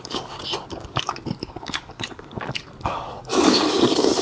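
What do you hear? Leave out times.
Close-miked eating of braised pig head meat pulled off the bone by hand: wet chewing and smacking with occasional crunches and sharp clicks.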